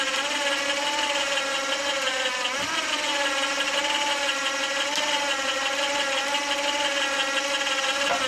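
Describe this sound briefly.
Truck-bed log hoist motor running in three short bursts.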